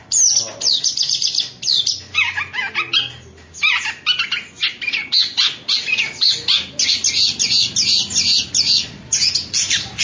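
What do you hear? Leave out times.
Long-tailed shrike (cendet) singing in full voice: a rapid, continuous stream of high chattering and squawking notes packed with mimicked calls.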